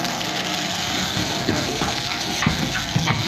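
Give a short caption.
Steady noise of a fishing boat's engine running, with wind and water.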